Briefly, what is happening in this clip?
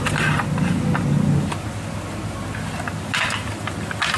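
Irregular small clicks and knocks from a toy Volkswagen pickup truck being handled: its door opened and shut, and the toy set down on a wooden floor. A steady low hum runs underneath.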